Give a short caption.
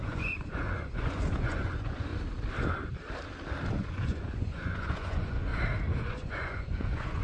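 Downhill mountain bike ridden hard down a dirt trail: tyres rolling and skidding over loose dirt and roots, with the bike rattling and knocking over the bumps and a steady rumble of wind on the bike-mounted camera's microphone.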